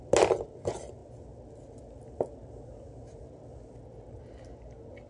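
Handling knocks and rubs close to the microphone as a plastic Bic lighter is set upright on a desk, then a single sharp click about two seconds in, over a steady low room hum.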